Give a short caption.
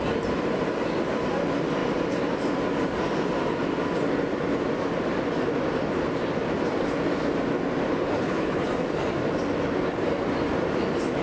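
Kawasaki R143 subway car.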